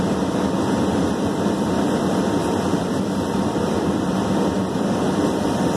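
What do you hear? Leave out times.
Steady mechanical hum of a Metro Red Line subway car standing at a station with its doors open, its onboard equipment running, with a faint steady high tone over it.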